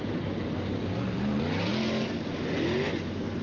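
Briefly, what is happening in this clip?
Dirt-track race cars running laps on a dirt oval: a loud, steady engine noise with engines revving up in rising sweeps several times.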